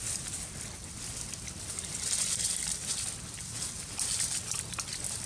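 Dry leaf litter rustling and crackling in short bursts as macaques shift about on it, over a steady outdoor background.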